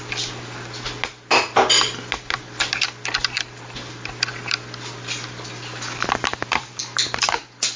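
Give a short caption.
A steady low hum.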